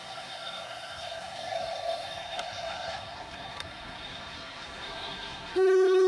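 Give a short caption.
Steam locomotive whistle.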